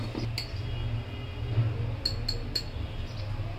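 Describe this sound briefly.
Sliced onions frying in oil in a steel wok with a low sizzle, broken by scattered sharp clinks of a metal spoon and spatula against the pan.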